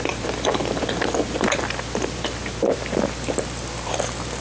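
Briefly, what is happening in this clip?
A person chewing and biting a Hostess Snoball, marshmallow and coconut-coated chocolate sponge cake, with many small irregular mouth clicks.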